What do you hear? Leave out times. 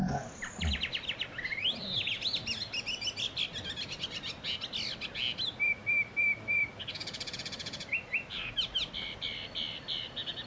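Wild birds chirping and singing in quick, varied notes.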